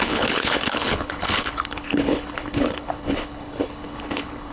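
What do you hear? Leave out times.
Plastic snack bag of peanut butter M&M's crinkling in a few faint bursts as it is handled, with crunching as the candy-shelled M&M's are chewed.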